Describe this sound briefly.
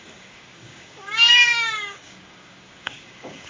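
Kitten crying.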